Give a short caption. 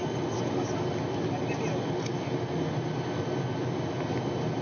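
Cabin drone of an ATR 42-600's Pratt & Whitney PW127 turboprop engines and propellers while taxiing.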